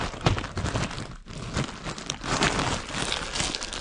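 Plastic bread bag crinkling and rustling in irregular crackles as it is handled.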